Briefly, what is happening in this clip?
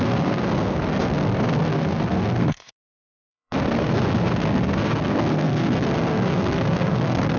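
Grucci fireworks barrage, shells and salutes bursting so fast that they merge into one loud, continuous crackling din.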